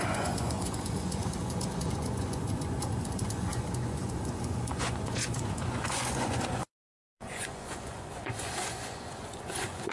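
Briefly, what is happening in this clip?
Coleman liquid-gasoline camp stove burning with a steady hiss under a kettle.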